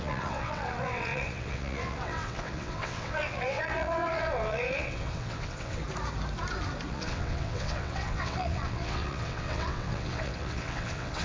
Chigorodó, Chigorodó, Antioquia, Colombia - Del hotel al colegio
A soundwalk from Eureka Hotel up to Laura Montoya school
The entire collection can be fin on this link